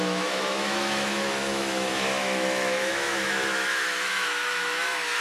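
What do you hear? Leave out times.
Two-wheel-drive pulling truck's engine running at full throttle through a pull.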